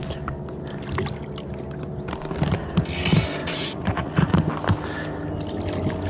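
Handling noises in an inflatable rowing boat while fly fishing: scattered light knocks and rustles of tackle against the boat over a steady low hum, with a short hiss about three and a half seconds in.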